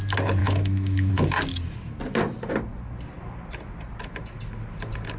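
Small metal clicks, taps and scrapes of a screwdriver and locking pliers working a screw and nut on a truck's fuel door, the sharpest knock a little under two and a half seconds in. A steady low hum runs underneath and weakens about one and a half seconds in.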